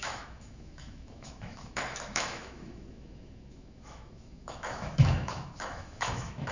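Table tennis ball clicking off the bats and the table: a few separate clicks, then a quick run of hits from about five seconds in as the rally starts. A loud low thump comes just after the rally begins.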